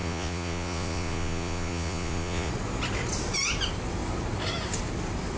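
A parakeet's short, high call with a wavering pitch about three and a half seconds in, followed by a fainter, shorter call about a second later, over a steady low background rumble.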